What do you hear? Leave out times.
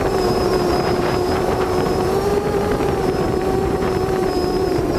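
FPV quadcopter in flight.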